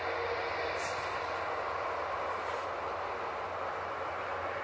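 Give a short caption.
Airbus A380 jet engines heard from a distance as a steady, even rumble while the airliner is out of sight behind trees.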